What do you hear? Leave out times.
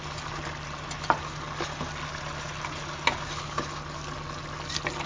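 Wooden spoon stirring chicken drumsticks in a stainless steel pot of simmering curry, with a few light knocks of the spoon against the pot over a faint, steady sizzle.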